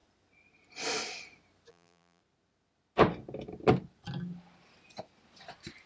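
A stainless steel double-boiler pot set down on a glass-topped hob: two loud clunks a little over three seconds in, then a few lighter knocks and clicks as it is let go. A short, soft, breathy noise comes about a second in.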